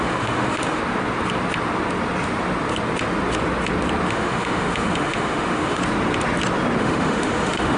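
Steady low background hum and hiss, with about a dozen faint, sharp clicks at irregular intervals.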